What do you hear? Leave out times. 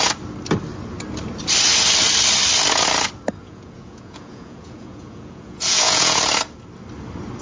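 Milwaukee cordless ratchet run in four bursts, the third one longest, running the new water pump's bolts down until they seat, before final torquing. Light clicks of the socket and ratchet fall between the runs.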